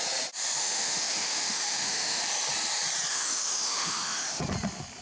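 Cordless drill with a spade bit boring into a wooden deck board at full speed. It breaks off briefly about half a second in and stops about four and a half seconds in.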